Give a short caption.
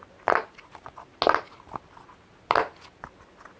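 Bubbles of a silicone pop-it fidget toy being pressed on its loud side.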